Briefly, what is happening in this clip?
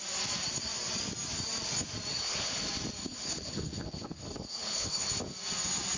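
DJI Mavic Pro quadcopter hovering close by, its propellers making a steady high whine that wavers slightly in pitch, over a choppy low rumble of strong wind buffeting the microphone.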